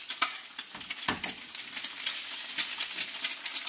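Two eggs frying in canola oil in a pan, sizzling and crackling steadily, with a few clicks and a knock of a utensil against the pan.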